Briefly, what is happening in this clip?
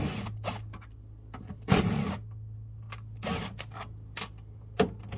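Cordless impact driver running in about five short bursts, backing out the bolts that hold the plastic air intake housing, with small clicks and knocks of the socket and parts between the bursts.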